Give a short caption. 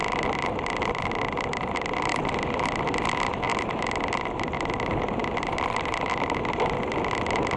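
Mountain bike rolling along a gravel dirt road, heard from a camera mounted on the bike: a steady rush of tyre and wind noise with constant small clicks and rattles from the loose gravel and the frame, and a steady whine running under it.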